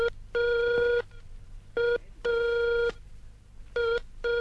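Telephone ringing tone heard down the line while a call is placed: a buzzy steady tone in a short beep followed by a longer one, the pair repeating three times about every two seconds.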